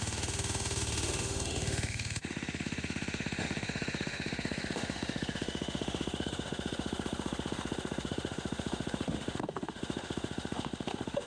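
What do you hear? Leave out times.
A single Tecumseh four-horsepower engine on an old Homelite Spitfire go-kart running with a fast, even firing beat.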